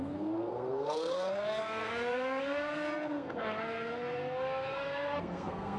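A BMW 5 Series sedan's high-revving engine accelerating hard away, its pitch climbing, dropping sharply at a gear change about three and a half seconds in, then climbing again before cutting off near the end.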